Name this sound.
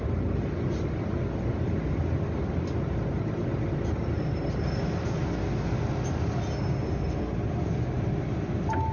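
metro train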